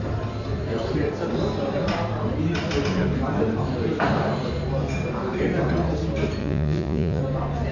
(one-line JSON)
{"title": "Großer Arbersee, Arberseestraße, Bayerisch Eisenstein, Deutschland - Im Arberseehaus", "date": "2019-12-26 11:25:00", "description": "Kurze Sequenz aus dem inneren des Arberseehaus.", "latitude": "49.10", "longitude": "13.16", "altitude": "943", "timezone": "Europe/Berlin"}